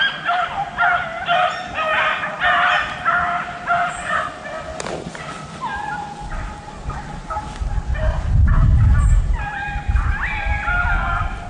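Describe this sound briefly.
A pack of rabbit beagles baying on a rabbit's trail, many voices overlapping in a steady run of calls, which tells that the dogs are on the scent. A few low rumbles on the microphone.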